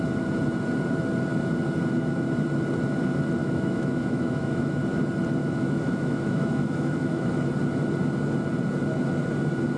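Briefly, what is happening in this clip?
Boeing 737-800 cabin noise while taxiing, heard by the wing: the CFM56-7B engines running at idle with a steady whine over a constant rush.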